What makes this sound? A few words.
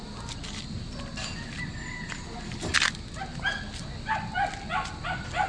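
animal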